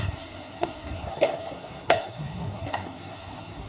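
About half a dozen light, scattered clicks and knocks from a spoon and plastic flour container being handled at a stainless steel mixing bowl.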